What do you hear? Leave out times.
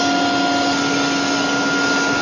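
Steady turbine whine of an HH-60 Pave Hawk helicopter, a mix of a few constant tones over a rushing noise.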